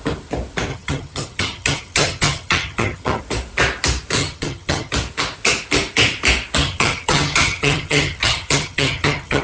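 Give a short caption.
Fists tapping on the sides of the calves as a self-massage: a quick, steady series of faint, soft thumps.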